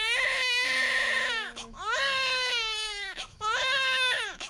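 Newborn baby crying in four long wails with short gasps between, the first the longest. It is taken for a hungry cry.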